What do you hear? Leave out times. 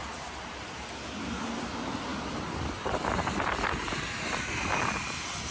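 City street ambience: traffic passing, with wind buffeting the microphone.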